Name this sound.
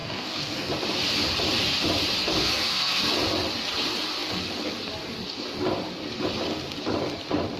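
cooking pot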